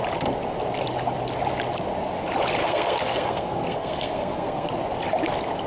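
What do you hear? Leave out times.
Canoe paddle strokes in calm river water.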